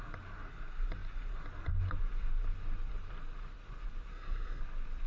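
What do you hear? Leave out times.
Inmotion V8 electric unicycle being ridden along a path: a steady rumble and hiss of tyre and air noise on the microphone.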